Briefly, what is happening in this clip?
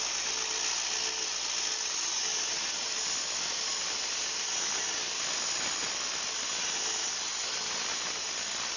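Power tools sanding the rusted steel of a hand-forged draw knife, in a run of clips with hard cuts between them.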